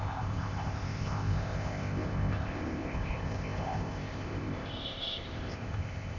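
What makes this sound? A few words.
vehicle engine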